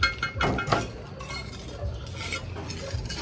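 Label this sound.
clinking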